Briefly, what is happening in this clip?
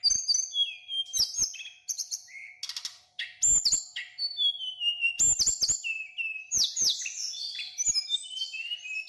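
Male hill blue flycatcher (sulingan/tledekan gunung) singing nonstop: a rapid, varied run of sharp chirps, trills and whistled phrases.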